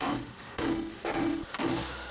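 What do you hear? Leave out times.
Hammer striking scrap metal in a plastic tub, about nine blows in a steady rhythm, each with a short ring.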